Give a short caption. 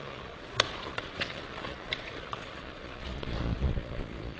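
Ice hockey play on a rink: sharp clacks of sticks on the puck.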